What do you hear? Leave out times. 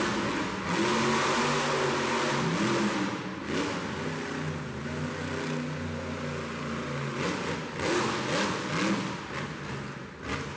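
Monster truck engine revving hard again and again, its pitch rising and falling as the truck accelerates, turns and lifts its front wheels.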